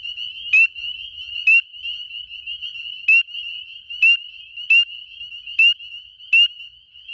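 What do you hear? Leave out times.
Spring peeper calling at close range.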